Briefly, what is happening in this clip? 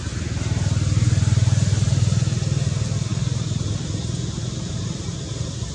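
Low, steady rumble of a motor vehicle engine running nearby.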